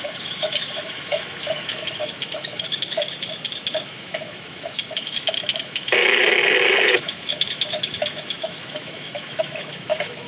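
Water buffalo calves grazing: a steady rhythm of short ticks, about two to three a second, as grass is cropped and chewed. About six seconds in, a loud harsh sound cuts in for about a second and stops abruptly.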